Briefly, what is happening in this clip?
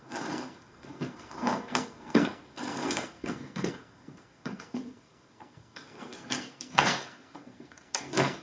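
A plastic toolbox being handled: the lid and latches click and clatter, with a run of sharp knocks and rattles in bursts.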